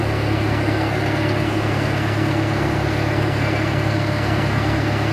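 Water taxi's engine running steadily under way: a continuous low drone, with the rush of wind and water around the boat.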